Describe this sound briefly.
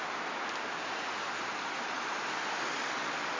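Steady road traffic noise: an even rush of passing cars with no distinct events.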